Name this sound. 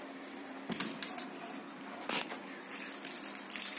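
candy wrapper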